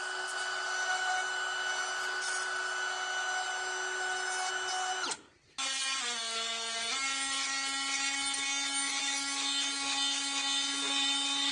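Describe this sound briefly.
Compact electric palm router whining at high speed, its pitch dipping and wavering as it cuts into wood.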